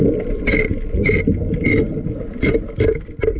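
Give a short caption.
Underwater sound of a diver scraping barnacles off a fishing boat's hull. A muffled low rumble of water and bubbling runs throughout.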